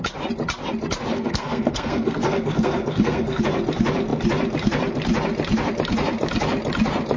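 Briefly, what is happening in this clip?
Old Ruston Hornsby stationary diesel engine running steadily.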